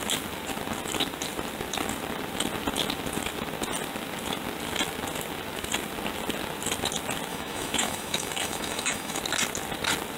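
A cat chewing a raw Cornish hen leg with its back teeth: faint, irregular crunches and clicks of teeth on bone and gristle, coming thicker and louder in the last few seconds.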